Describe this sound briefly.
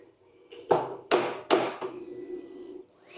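CNC router making an automatic tool change at a RapidChange Solo spring-loaded single-pocket tool changer.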